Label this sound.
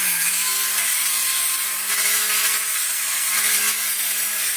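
power tool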